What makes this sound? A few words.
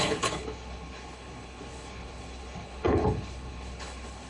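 household objects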